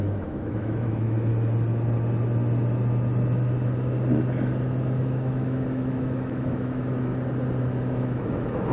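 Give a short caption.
Motorcycle engine running steadily under way, heard from the rider's seat, its note stepping up and down a few times as the throttle changes.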